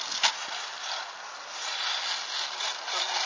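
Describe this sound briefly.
Brushless-converted Team Associated RC8B 1/8 off-road buggy running on a dirt track.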